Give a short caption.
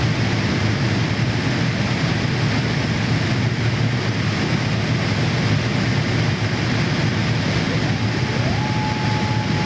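Steady rushing cabin noise inside a Boeing 787-8 in flight, heard at a window seat over the wing: the engines and the airflow over the fuselage.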